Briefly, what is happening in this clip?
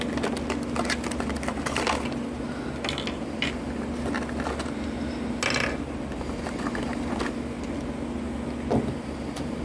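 A plastic blister pack from a diecast toy truck being opened by hand, crackling and clicking.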